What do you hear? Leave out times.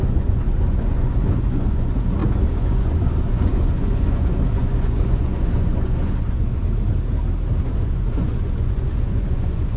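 Old open-top Mahindra jeep driving a rough trail, with a steady engine and drive rumble.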